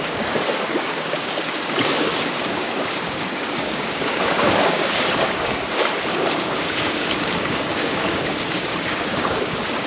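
Sea waves washing and splashing against a rocky shore, with wind buffeting the microphone; the wash swells louder about halfway through.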